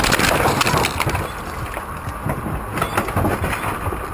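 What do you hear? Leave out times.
A car crash heard from inside the car.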